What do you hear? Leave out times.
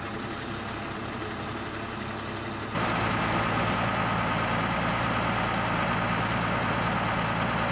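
Fendt Favorit 822 tractor's six-cylinder diesel engine running under load while its hydraulic dump trailer tips a load of soil.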